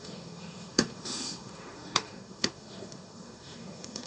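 Three sharp clicks, about one, two and two and a half seconds in, with a short hiss just after the first, as milk cream is poured into a hot kadhai.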